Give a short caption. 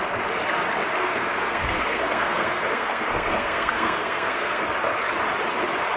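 Stream water running steadily over rocks, a constant rushing murmur.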